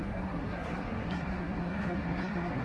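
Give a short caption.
Class 56 diesel-electric locomotive's Ruston-Paxman V16 engine running with a steady low hum, growing gradually louder as the locomotive moves in close.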